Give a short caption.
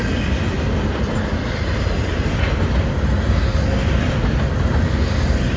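Double-stack intermodal freight train's container-laden well cars rolling past at close range, a steady low rumble and rattle of car bodies and steel wheels on the rails.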